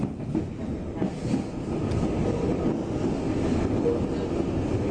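Lima Metro Line 1 electric train heard from inside the passenger car, with steady running noise from the wheels on the rails as it pulls into a station. A brief faint whine comes about four seconds in.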